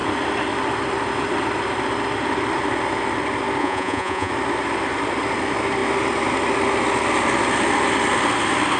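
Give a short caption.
Komatsu PC120-5 hydraulic excavator's diesel engine running steadily under load as it digs and swings, with a steady hum over the engine noise. A couple of sharp knocks stand out.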